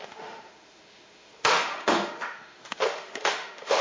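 A Nerf blaster firing foam darts in quick succession: about five sharp clacks roughly half a second apart, starting about a second in, as darts strike wooden cabinet doors and the floor.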